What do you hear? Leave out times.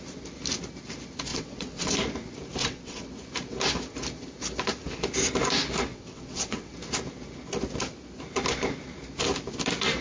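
Laser-cut wooden hinge worked back and forth by hand: irregular clicks and clacks of its wooden geared plates and bolts knocking together, in bunches with short pauses.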